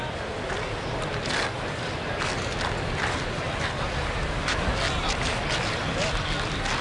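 Ballpark crowd ambience: a steady murmur of many spectators' voices, with scattered short, sharp sounds through it.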